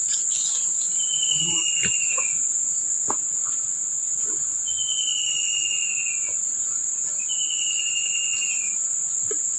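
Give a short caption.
Steady high-pitched insect drone of crickets or cicadas.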